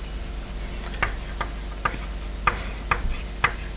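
Chalk striking and tapping on a blackboard while writing: about six short, sharp clicks at uneven spacing, starting about a second in.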